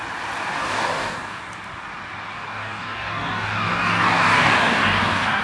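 A van drives past, then an Audi R8 passes close by on a wet road. Its engine hum and tyre hiss swell to the loudest point about four and a half seconds in, then fade as it drives away.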